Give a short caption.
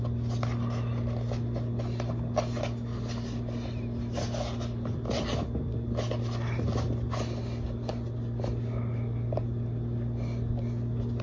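Sculpting tools scraping and tapping on polymer clay in small, irregular strokes, over a steady low hum.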